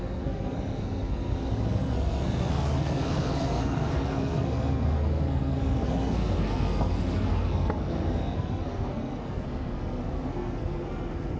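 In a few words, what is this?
bus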